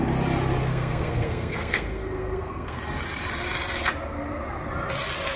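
Metalworking tool noise during steel fabrication: a steady hiss that drops away twice for about a second.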